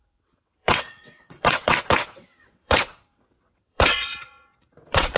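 Handgun shots fired in a practical-shooting stage: eight sharp reports, some in quick runs of two or three, others a second or so apart. Two of the shots, about a second in and about four seconds in, carry a brief metallic ring.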